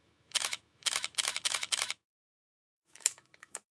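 Camera shutter firing: one shot, then a quick burst of about five frames in rapid succession, then a few fainter, shorter clicks near the end.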